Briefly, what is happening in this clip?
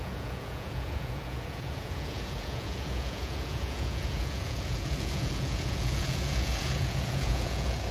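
Automatic soft-cloth car wash heard from inside the car: water spray and spinning cloth brushes washing over the body and windows as a steady rushing noise.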